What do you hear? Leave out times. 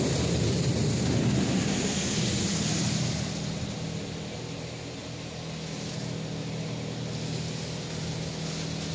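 The high-pressure water jets of a PDQ LaserWash 360 Plus touchless car wash spraying the car, heard from inside the cabin: a steady hiss and spatter of water on the body and glass over a low, steady hum.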